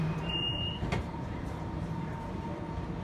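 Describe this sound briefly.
Subway car doors closing.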